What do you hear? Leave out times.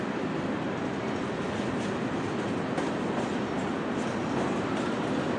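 Covered hopper cars of a Canadian Pacific grain train rolling past: a steady rumble of steel wheels on rail with scattered clacks over the rail joints.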